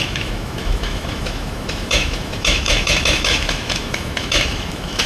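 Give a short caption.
Paintball markers firing in rapid bursts of sharp pops, in clusters that come and go.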